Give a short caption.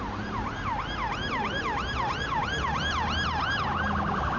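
Emergency vehicle siren in a fast yelp.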